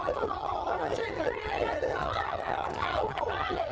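Several people shouting over one another in a heated quarrel in Italian.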